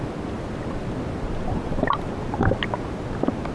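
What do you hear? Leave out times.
Underwater recording: a faint steady hiss with a scattering of irregular short clicks and knocks.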